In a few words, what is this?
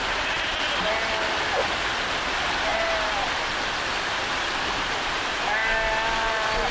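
sheep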